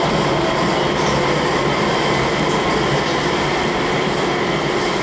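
Airport people-mover train running, heard from inside the car: a steady rolling noise with a faint steady whine.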